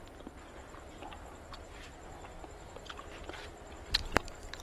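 A person eating a bite of hot steamed cassava: faint scattered chewing and mouth clicks, with a few sharper clicks a little after four seconds in.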